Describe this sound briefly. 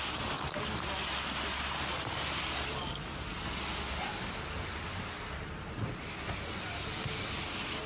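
Concrete pump hose pouring concrete into a footing trench: a steady hissing rush with a few sharp clicks.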